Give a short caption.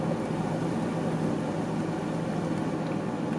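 Steady hum and hiss inside a car, with faint chewing of a chili cheeseburger.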